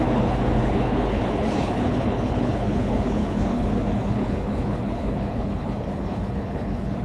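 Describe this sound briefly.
Freight train passing.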